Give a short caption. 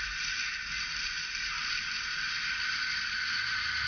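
CAT 299D3 compact track loader running and working.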